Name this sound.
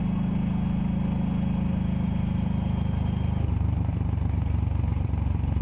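motorcycle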